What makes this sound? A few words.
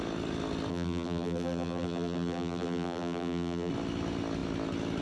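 chainsaw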